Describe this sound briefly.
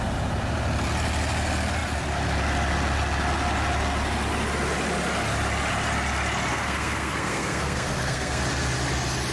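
Vintage farm tractors passing one after another, their engines running with a steady low note.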